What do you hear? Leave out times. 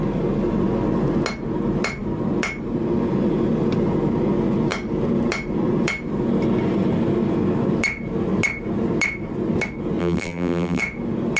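Hand hammer striking red-hot steel on the horn of an anvil, forging the sweeping horn of a knife guard.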